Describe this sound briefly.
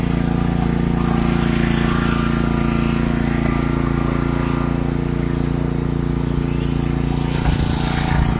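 An engine running steadily at a constant speed.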